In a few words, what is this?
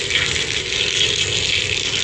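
water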